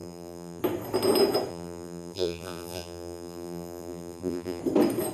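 Glass reagent bottle clinking and knocking as its cap and a plastic dropper are handled at its neck, in three short clusters of clinks.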